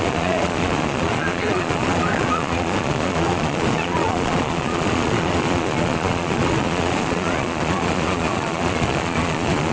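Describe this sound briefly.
The Kaveri River's rocky cascade at Hogenakkal Falls: a steady, loud rush of white water pouring over boulders into a pool.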